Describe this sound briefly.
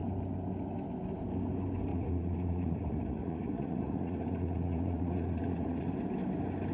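Kubota DC-70 rice combine harvester's diesel engine running steadily while it harvests, growing gradually louder as the machine comes closer.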